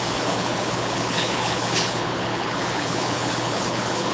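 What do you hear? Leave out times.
Water running from a kitchen tap into the sink, a steady rush.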